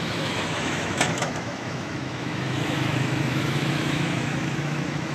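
Steady road traffic noise, with a vehicle engine swelling as it passes in the second half. Two sharp clicks about a second in are the loudest moment.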